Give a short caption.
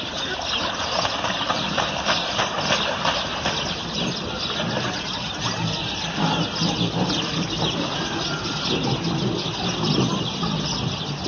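Outdoor ambience.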